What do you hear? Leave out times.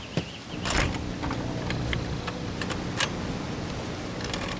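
A few faint ticks.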